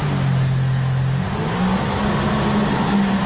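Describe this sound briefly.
A 250 hp jet boat's engine running at speed, its pitch dipping and climbing again several times as the revs change, over the steady rush of water and spray from the hull and jet wake.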